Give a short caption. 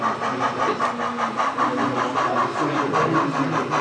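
Model steam locomotive running along a layout.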